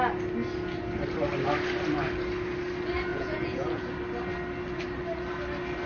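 A ferry's engine running steadily: a constant low hum with a rumble underneath, and voices talking in the background.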